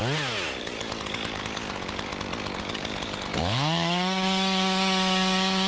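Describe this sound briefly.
Chainsaw cutting a rigged pin oak limb.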